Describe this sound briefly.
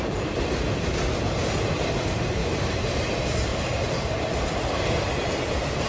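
Intermodal freight train cars loaded with containers and trailers rolling past at speed, a steady, unbroken rumble and clatter of steel wheels on the rails.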